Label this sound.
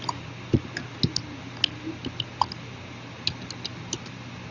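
clicks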